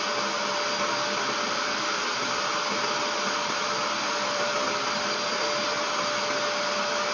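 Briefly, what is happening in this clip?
Portable upholstery steam cleaner's motor switching on.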